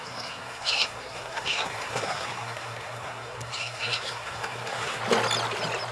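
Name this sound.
bird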